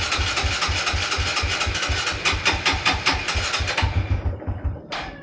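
A motorcycle's electric starter cranks an engine that has not been run for a long time, with a rapid, even chug of compression strokes and the engine not catching. The cranking stops about four and a half seconds in, gives a short blip, and starts again near the end.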